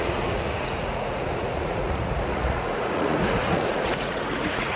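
Shallow ocean surf washing and foaming right at the water's surface, swelling louder near the end as a wave's foam rushes in.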